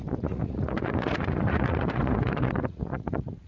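Wind buffeting the phone's microphone, a rumbling rush that swells to its loudest from about a half to two and a half seconds in, then eases.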